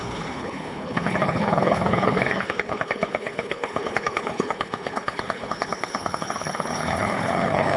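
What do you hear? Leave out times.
Road traffic going by, one motor vehicle after another swelling and fading.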